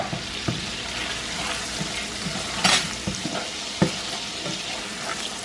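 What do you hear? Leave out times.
Diced onions in melted butter sizzling steadily in a metal saucepan while a wooden spoon stirs them, with a few sharp knocks of the spoon against the pan.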